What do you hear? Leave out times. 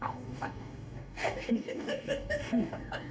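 People laughing and chuckling, with bits of indistinct talk.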